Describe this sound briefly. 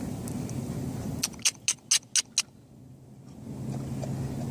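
A low steady rumble.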